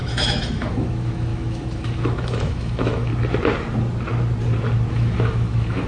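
Candy-coated chocolates clicking faintly as they are handled, then soft scattered crunches as their crisp shells are chewed, over a low steady hum.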